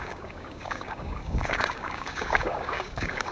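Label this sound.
water splashing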